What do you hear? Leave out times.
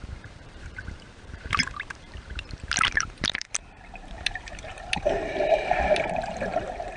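Water gurgling and sloshing, heard muffled from under the water's surface.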